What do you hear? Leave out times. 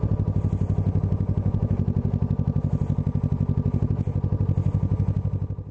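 Kawasaki ER-6f (Ninja 650) parallel-twin engine heard from on the bike while riding.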